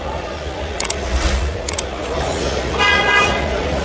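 A car horn gives one short honk about three seconds in, over a steady low outdoor rumble, with a few sharp clicks earlier.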